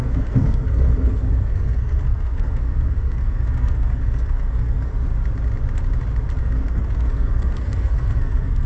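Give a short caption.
Steady low rumble of a moving Amtrak passenger train heard from inside the car, with a faint hum of steady tones running under it.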